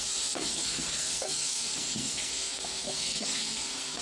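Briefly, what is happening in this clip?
A toddler sucking sticky nut butter off a metal spoon.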